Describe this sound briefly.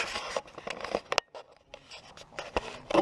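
Handling noise of a small camera held in the hand: fingers and skin scraping and rubbing on the housing next to its microphone, with sharp clicks and knocks.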